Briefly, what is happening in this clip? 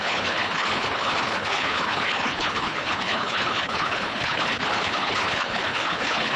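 Power looms running together in a weaving shed: a dense, steady clatter of many machines at once.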